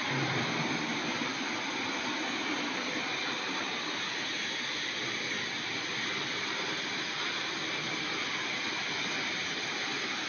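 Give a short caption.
Twin plasma torches on a gantry CNC cutting machine cutting steel plate together: the arcs make a loud, steady hiss.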